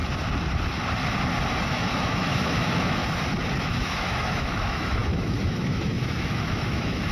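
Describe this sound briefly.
John Deere S690i combine harvester running steadily while harvesting corn: a continuous drone of engine and threshing machinery that grows gradually louder as the machine comes closer.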